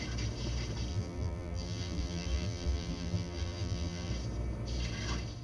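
Metal lathe running while its tool faces the end of a brass cylinder: a steady motor hum under a high, hissy cutting noise that breaks off briefly and comes back twice, the sound dropping away near the end as the lathe stops.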